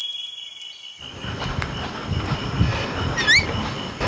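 A single bright chime, struck once at the start and ringing out over about a second. Then quiet room ambience follows, with soft footsteps on stairs and a brief rising high chirp, three times in quick succession, near the end.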